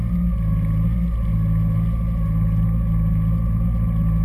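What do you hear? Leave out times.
Jet ski engine running steadily under way: an even low drone with a faint higher whine, holding constant without revving up or down.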